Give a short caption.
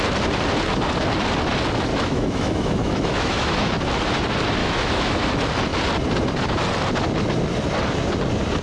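Wind rushing over the microphone while riding a 2021 Yamaha XSR900 motorcycle.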